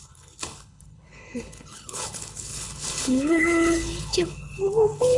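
A cat meowing: one long, drawn-out meow about three seconds in, then a couple of shorter meows rising in pitch near the end.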